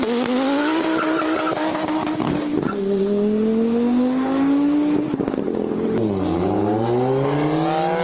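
Turbocharged 2.2-litre five-cylinder engine of a tuned Audi S2 Avant under full-throttle acceleration. It rises in pitch, drops back and rises again three times as it pulls through the gears.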